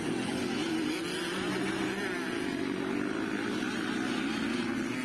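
Several motocross dirt bikes racing on a dirt track, their engines revving up and down with overlapping, wavering pitches as riders accelerate and back off over the jumps and turns.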